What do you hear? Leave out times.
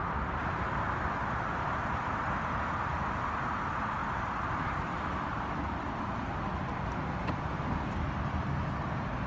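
Toyota Supra engine idling steadily.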